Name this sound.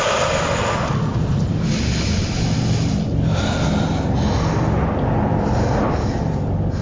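breathing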